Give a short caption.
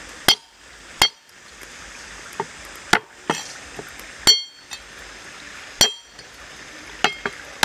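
Cleaver blade striking a wooden cutting board while cutting garlic, chillies and green herbs.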